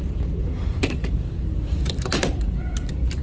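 Plastic magnetic building tiles clicking and clacking as children snap them together and set them down on a light table: irregular sharp clicks, the loudest about two seconds in, over a low steady hum.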